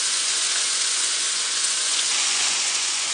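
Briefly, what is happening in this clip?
Cherry tomatoes, onion and spinach sizzling in oil in a frying pan.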